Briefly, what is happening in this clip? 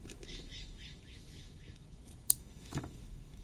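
A few short, sharp plastic clicks and cable handling as MC4 solar panel connectors are snapped together.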